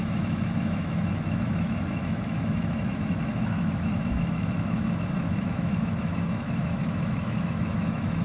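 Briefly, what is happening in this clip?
Endeavour diesel railcar idling at the platform with a steady low hum.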